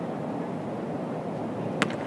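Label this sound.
basketball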